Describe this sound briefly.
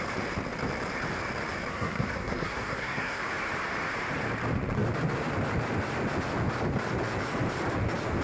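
Fireworks and firecrackers going off at ground level in a dense, continuous crackle of rapid bangs, like machine-gun fire.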